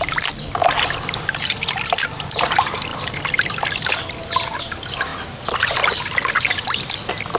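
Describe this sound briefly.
Frogs in a plastic colander being handled and tipped, with scattered clicks and rustles.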